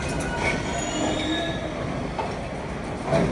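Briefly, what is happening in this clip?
New York City subway train running past on a track near the platform, a continuous rumble of wheels on rail.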